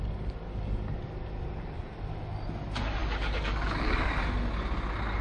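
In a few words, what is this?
truck engine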